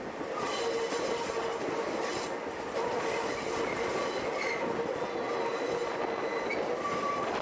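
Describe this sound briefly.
Wheels of a steam-hauled passenger train running on the rails, heard close to the coaches.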